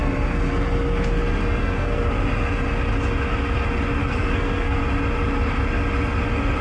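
Steady low drone of a car ferry's engines and machinery heard inside the passenger cabin, with a faint steady hum above it.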